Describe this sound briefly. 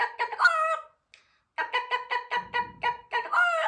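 A person imitating a hen with her chicks, by voice.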